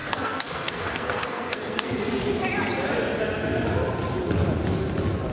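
Indoor futsal play in a reverberant sports hall: a ball is kicked and bounced and feet thud on the wooden floor in sharp knocks throughout, while children's voices shout indistinctly. Short high squeaks come near the end.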